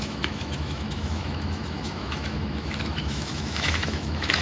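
Paper model four-cylinder radial air engine running on air fed through a tube: a faint, soft pattering clatter over a steady low hum.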